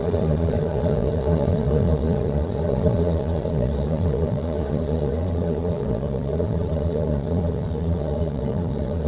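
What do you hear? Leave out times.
Steady road and engine noise inside a vehicle cruising on a motorway: a low rumble with a steady hum.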